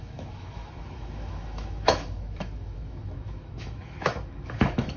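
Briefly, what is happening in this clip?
Scattered sharp metal clinks and knocks of hand tools and parts while the engine mounts and lower suspension link of a 1994 Kawasaki KX80 dirt bike are worked loose, about half a dozen short taps with quiet between them.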